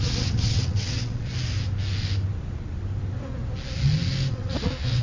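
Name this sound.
insect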